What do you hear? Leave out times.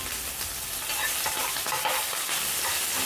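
Food frying in oil in a hot frying pan.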